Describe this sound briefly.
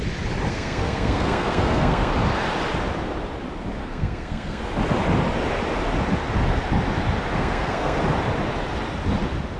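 Small waves breaking and washing up a sandy shore, their noise swelling and easing, with wind buffeting the microphone.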